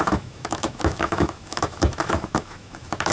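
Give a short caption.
A cat clawing at a corrugated cardboard scratcher.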